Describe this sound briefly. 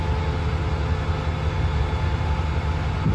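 Diesel engine of an SRT QSY-class diesel-electric locomotive running.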